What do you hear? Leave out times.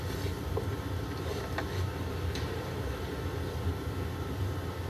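Steady low rumble and hum of background room noise, with a few faint clicks and knocks scattered through it.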